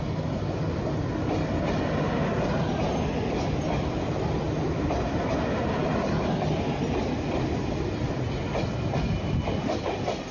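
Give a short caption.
A train running on rails, its wheels clicking steadily over rail joints.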